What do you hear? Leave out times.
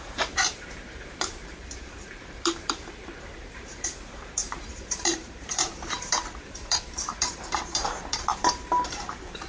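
Irregular small clicks and taps of a probe and screwdriver poking around inside a pedestal fan's head housing, at the broken speed-control switch.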